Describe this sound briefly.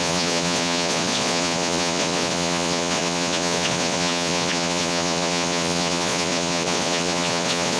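Steady rushing of a small rocky stream flowing over stones.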